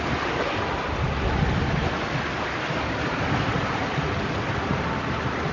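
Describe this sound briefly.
Steady rushing of the flooded Seine's fast current swirling past a stone bridge pier, with a low rumble underneath.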